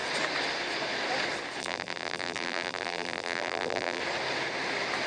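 Steady running noise of a moving passenger train heard from inside the carriage, with a few faint clicks from the track.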